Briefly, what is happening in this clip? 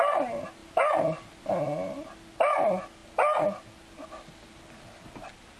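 Dog barking at a robot cat: a string of short barks and yips.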